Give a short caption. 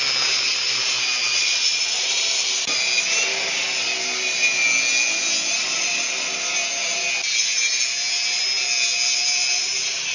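Makita circular saw ripping through a thick hardwood slab, a loud, steady, high-pitched cutting noise.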